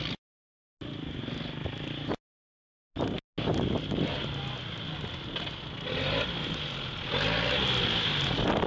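Rally pickup truck's engine running as it drives over desert gravel, the note rising and falling and growing louder as it draws close near the end. The sound cuts out completely twice in the first few seconds.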